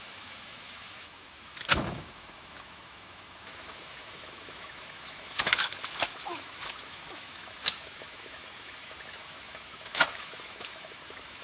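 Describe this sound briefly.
Shallow forest stream trickling steadily.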